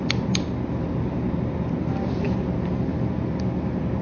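Two sharp clicks about a quarter-second apart near the start as the switch of a handheld SeaQuest DSV V-PAL prop is worked to turn its light on, then a low steady room hum with one faint tick later on.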